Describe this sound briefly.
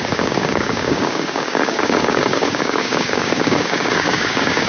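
Heavy downpour of rain, a steady dense hiss of drops falling on surfaces all around.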